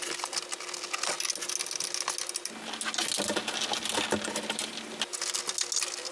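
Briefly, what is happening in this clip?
Irregular small clicks, ticks and rustles of insulated wires being pushed and bent into a metal breaker panel and worked at its terminals, over a faint steady hum.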